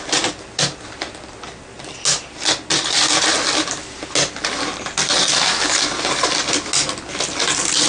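Interlocking plastic track pieces of the Anpanman Kunekune Road toy set clicking and clattering as they are snapped together and pushed about on a wooden table, in an irregular run of sharp clicks.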